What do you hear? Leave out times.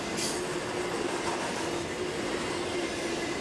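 Freight train of double-stack intermodal container well cars rolling past close by: a steady rumble and clatter of wheels on rail, with a steady low hum and occasional sharp clicks.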